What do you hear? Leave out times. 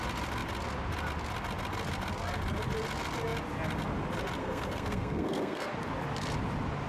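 City street traffic noise with indistinct voices of people talking.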